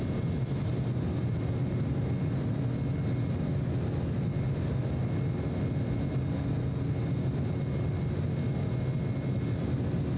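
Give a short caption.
Cabin noise inside an Embraer E190 airliner climbing shortly after takeoff: the steady sound of its twin GE CF34-10E turbofan engines and rushing airflow, heavy in the low range, with a few faint steady high whining tones above it.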